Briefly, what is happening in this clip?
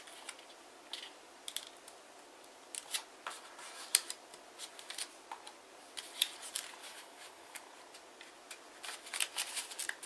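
A 15 cm square of TANT origami paper being folded by hand: irregular crinkles, rustles and short scrapes as flaps are turned and creases pressed flat.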